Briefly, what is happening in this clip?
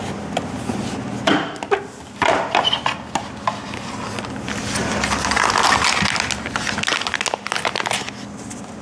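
A few scattered plastic clicks and knocks from handling a sewing machine's accessory compartment.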